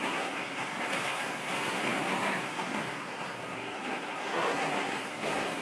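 Loud, steady background noise, a mix of rumble and hiss, with a faint click about a second in.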